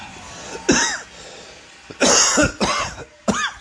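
A man's voice, heard through a TV speaker, gives four short, loud, raspy vocal outbursts that rise and fall in pitch. The first comes about a second in and the other three follow closely near the end. These are mock-pained reactions as he knots an ugly tie around his neck.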